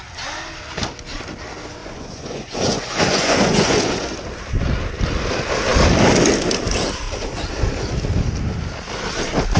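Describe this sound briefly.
Electric 1/5-scale RC monster truck (ARRMA Kraton 8S, Hobbywing Max5 ESC and 5687 brushless motor) driving hard over loose dirt and gravel, surging in repeated bursts as the throttle is worked, with tyres churning the ground and short knocks from bumps.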